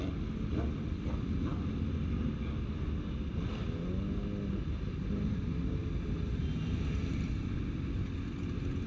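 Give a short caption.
A group of sport motorcycles running at low speed.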